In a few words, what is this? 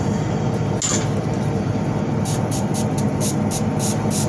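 spray bottle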